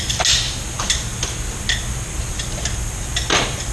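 A handful of sharp, irregular clicks and clacks from a martial arts weapon being handled and spun during a form, the loudest near the end, over a steady low hum of running fans.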